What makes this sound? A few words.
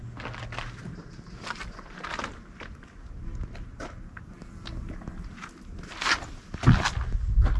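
footsteps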